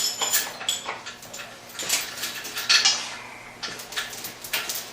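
Steel lifting chain clinking and jingling faintly in irregular small clicks as gloved hands shift it around an engine block hung from an engine hoist.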